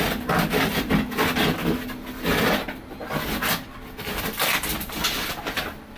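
Cardboard shipping box being pulled and peeled away from a plastic chest of drawers: irregular rustling, scraping and flapping of cardboard against plastic, with a sharp knock near the end.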